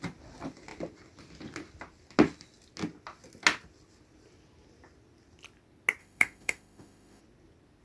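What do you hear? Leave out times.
Sharp clicks in two quick runs of three, with scattered single clicks and soft rustling between, as kittens wrestle in a fabric cat bed.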